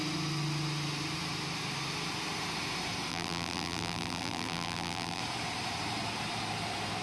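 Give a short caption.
Remapped Audi A5 3.0 TDI V6 diesel with a Milltek exhaust running under load, over a constant rushing noise.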